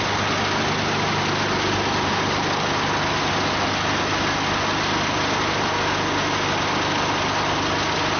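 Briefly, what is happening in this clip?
18 HP diesel engine of a multi-blade plastic grinder running steadily, its low engine note under a constant hiss.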